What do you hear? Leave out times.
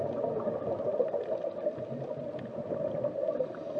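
Underwater ambience heard from below the surface.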